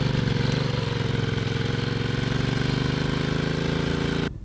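Motorcycle engine running at a steady speed, an even drone with a fast regular pulse, which cuts off suddenly near the end.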